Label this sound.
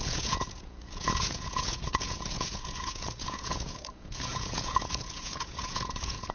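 Foley crinkling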